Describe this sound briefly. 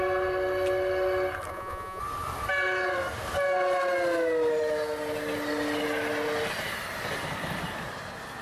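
Amtrak electric locomotive's multi-note horn sounding several blasts, the last one sliding down in pitch as it passes. The passenger train's rolling rumble follows, fading slowly as it moves away.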